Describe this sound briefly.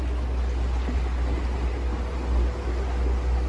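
A small canal boat under way: a steady low rumble with an even wash of water noise.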